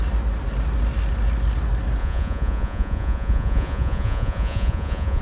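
Sportfishing boat's engine idling in neutral, a steady low rumble, with wind buffeting the microphone and irregular hissing gusts over it.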